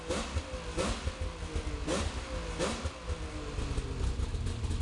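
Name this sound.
snowmobile engine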